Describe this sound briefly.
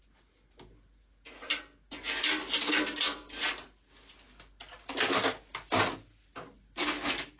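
Bathroom items being picked up, moved and set down around a sink: irregular bursts of knocks, clinks and rustling with short pauses between.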